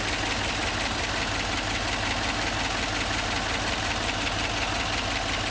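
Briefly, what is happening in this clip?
The 1957 Ford Thunderbird E-code's 312 V8, fed by two four-barrel carburetors, idling steadily, heard from over the open engine bay.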